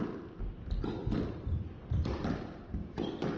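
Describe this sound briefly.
Squash rally.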